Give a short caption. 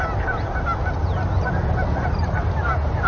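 Many short bird calls repeating over a steady low rumble.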